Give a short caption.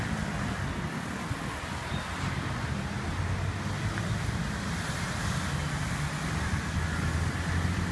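Steady road traffic on a busy multi-lane street: passing cars and engines making a continuous low rumble, with some wind on the microphone.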